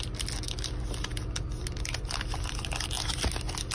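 Wrapper of a Topps Holiday baseball card pack crinkling as hands handle it and a stack of cards, in quick, irregular crackles, with a few louder ones near the end.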